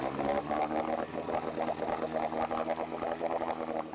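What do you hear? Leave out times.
6 hp Johnson CD-24D two-stroke outboard running with its lower unit in a water test tank.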